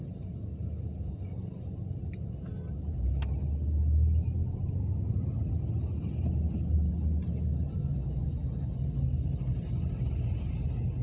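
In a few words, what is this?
vehicle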